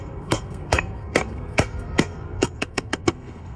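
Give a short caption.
Hammer striking a steel punch held on a towel-covered ceramic teacup, knocking a drainage hole through its bottom.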